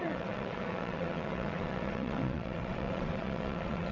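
Steady background noise with a constant low hum, and faint voices now and then.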